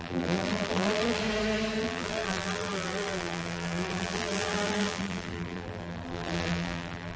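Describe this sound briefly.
Dirt bike engine racing, its revs climbing and dropping again and again as the throttle is worked over the jumps.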